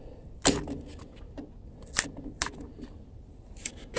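Adhesive tape being peeled off a cable bundle inside a printer: a handful of short, faint crackles and clicks.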